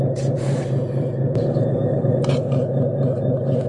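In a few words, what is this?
hydraulic pump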